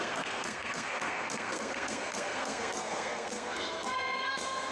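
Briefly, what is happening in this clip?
Badminton rally in a large hall: a quick run of sharp racket-on-shuttlecock hits.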